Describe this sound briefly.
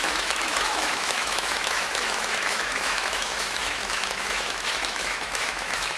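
Audience applauding steadily, a dense clatter of many hands clapping in a concert hall.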